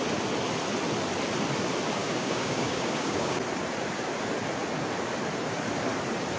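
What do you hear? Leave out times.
Shallow river running over stones, a steady rushing of water.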